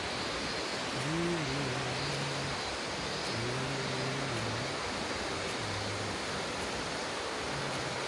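River rapids rushing steadily, a muddy river running high after a typhoon.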